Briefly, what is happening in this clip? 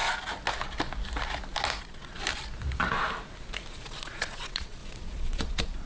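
Packets of drink bouillon crinkling and rustling as they are lifted out of a small emergency-ration tin, with scattered light clicks and taps.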